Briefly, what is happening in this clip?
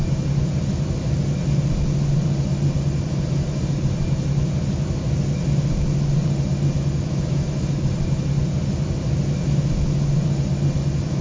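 Steady Airbus A320 cockpit background noise during a climb: an even drone of engines and airflow with a strong, unchanging deep hum.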